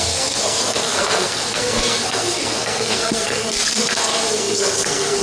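Oxy-acetylene gas torch hissing steadily as gas flows from the tip, briefly louder about three and a half seconds in.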